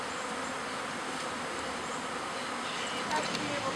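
Honey bee swarm buzzing, many bees flying close around: a steady, even hum.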